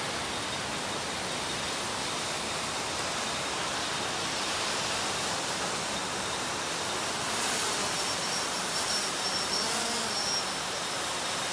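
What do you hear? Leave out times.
Steady wash of breaking surf.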